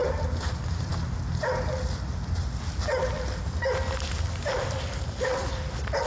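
Yorkshire terrier barking: about eight short, high yaps, roughly one a second.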